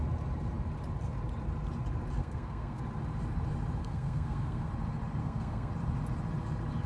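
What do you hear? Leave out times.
Porsche 356 B's 1582 cc flat-four engine with a non-original exhaust, heard from inside the cabin. It accelerates through two gears, rising in pitch each time.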